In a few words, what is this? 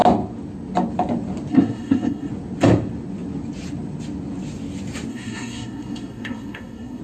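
detergent drawer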